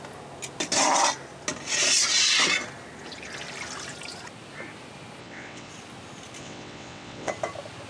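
A perforated frying ladle scraped to tip crisp fried shreds onto fried fish: two rasping, rustling scrapes about a second apart, then a few small clicks near the end.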